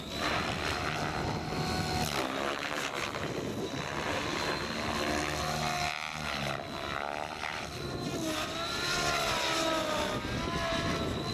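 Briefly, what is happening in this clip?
Radio-controlled model helicopter flying aerobatics, its motor and rotor whine rising and falling in pitch as it manoeuvres.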